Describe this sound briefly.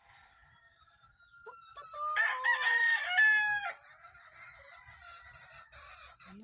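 Roosters crowing several times.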